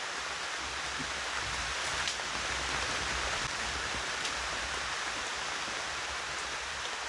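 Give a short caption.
Heavy rain falling, a steady hiss with a few single drops tapping louder.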